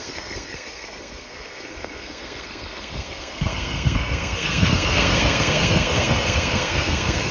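Wind buffeting the microphone outdoors: an irregular low rumble of gusts with a faint hiss above it. Subdued for the first half, it steps up abruptly and becomes louder about three and a half seconds in.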